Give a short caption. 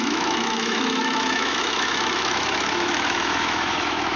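Farm tractor's diesel engine working under load while dragging a rear scraper blade through the soil.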